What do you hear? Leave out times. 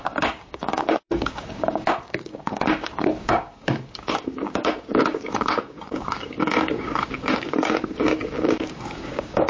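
Close-miked biting and chewing of a dry, crumbly white solid: rapid, irregular crunches and crackles.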